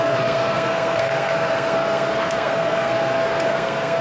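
Room tone: a steady hiss with a faint, constant hum at one pitch, and a couple of faint ticks.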